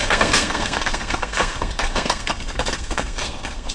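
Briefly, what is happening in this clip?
Irregular crackling and snapping of leaves and twigs in a breadfruit tree as a climber moves among the branches picking fruit.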